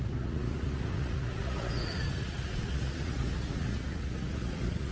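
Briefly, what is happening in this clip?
Steady low rumble of road traffic on a wet street, over an even hiss of rain.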